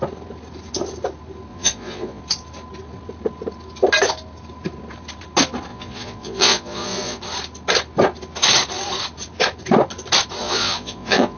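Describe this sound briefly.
Irregular metal knocks and clinks as electric motor parts (steel housing, rotor and end bell) are handled and struck apart.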